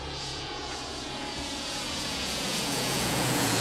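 Jet airliner approaching with its engines running, the noise growing steadily louder, with a high whine that slowly drops in pitch.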